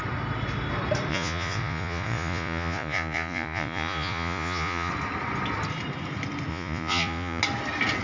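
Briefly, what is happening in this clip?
Gas wok burner running with a steady rushing noise.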